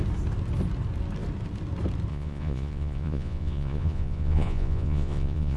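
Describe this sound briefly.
A car driving on wet roads, heard from inside the cabin: a steady low rumble of engine and road noise, with a few brief knocks and clicks.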